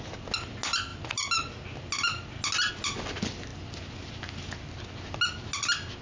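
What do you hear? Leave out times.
Squeaker in a plush frog toy squeaking as a rat terrier bites down on it: short, high-pitched squeaks in quick runs of several.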